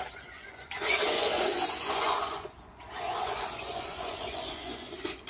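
Electric RC truck with a 550 Titan 12-turn brushed motor driving off at speed: motor whine mixed with tyre noise over concrete and dry grass. It is loudest from about a half to two and a half seconds in, then comes a second, quieter run that fades toward the end.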